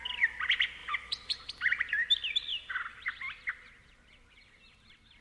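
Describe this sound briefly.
Recorded birdsong played back from the vinyl record.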